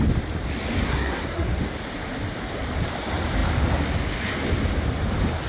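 Small sea waves washing and lapping onto the sand at the water's edge, with wind buffeting the microphone in gusts.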